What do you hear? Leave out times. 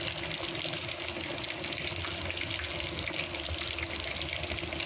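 Cabbage rolls stuffed with ground chicken sizzling steadily as they fry in oil in a pan.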